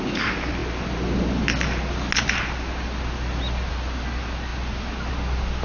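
A wooden park golf club striking the plastic ball once, a single sharp knock about two seconds in, with a fainter click just before it.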